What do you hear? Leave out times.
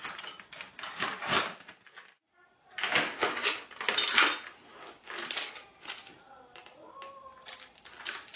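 Clear plastic blister packaging and its cardboard backing being handled and pulled apart: irregular spells of crackling and crinkling, broken by a couple of short pauses.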